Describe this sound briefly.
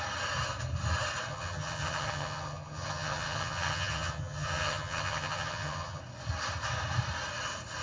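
Two-man Roman-style frame saw drawn back and forth through a marble block with sand and water.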